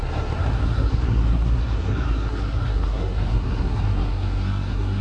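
Kawasaki Ninja 1000's inline-four engine running under the rider, first as an uneven rumble with wind rush as it comes off the throttle and slows, then settling to a steady, lower-revving run about four seconds in.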